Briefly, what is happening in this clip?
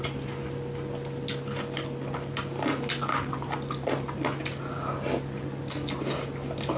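Wet squishing and clicking of fingers mixing rice with oily chicken curry gravy on a plate, mixed with chewing. The sounds come in irregular short bursts.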